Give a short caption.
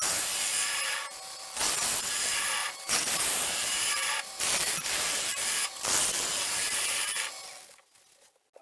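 A bowl gouge cutting the inside of a spinning beech bowl on a wood lathe, in a run of short scraping cuts with brief pauses.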